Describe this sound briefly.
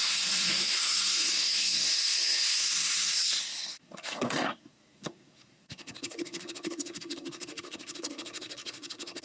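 Corded circular saw ripping lengthwise through a reclaimed Douglas fir beam, its motor pitch sagging and recovering under load, with a few short breaks in the cut.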